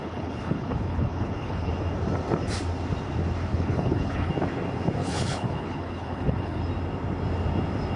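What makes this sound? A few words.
locomotive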